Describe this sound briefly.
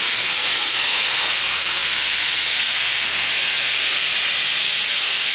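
Compressed air blasting out of open PVC sprinkler risers during a winterizing blowout. It makes a loud, steady hiss as it drives the last water out of the lines as spray and mist.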